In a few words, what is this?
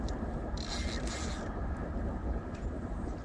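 rustling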